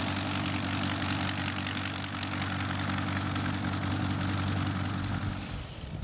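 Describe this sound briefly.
Sopwith Snipe's engine running at a steady low speed as the biplane taxis on grass.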